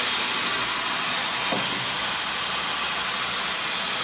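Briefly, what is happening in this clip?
Griggio BS-740 band resaw running and resawing a wooden board fed through its roller power feeder.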